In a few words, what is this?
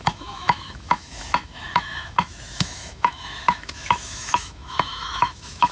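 mortar and pestle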